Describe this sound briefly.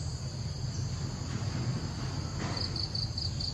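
Insects calling.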